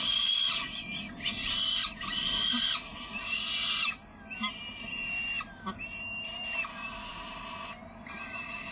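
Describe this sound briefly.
Peregrine falcon chicks giving high, harsh begging calls while the adult feeds them.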